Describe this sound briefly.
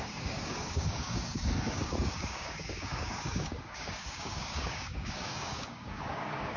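Carpet-cleaning machine running: a steady rushing hiss of spray and suction with a low machine hum beneath, and light regular strokes.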